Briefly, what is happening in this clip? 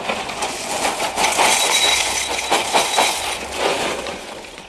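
Dry breakfast cereal poured from the box into a bowl: a few scattered clicks.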